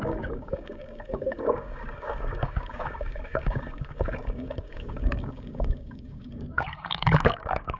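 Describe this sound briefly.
Underwater sound picked up by a submerged action camera: muffled gurgling and bubbling water with many small clicks as the swimmer moves.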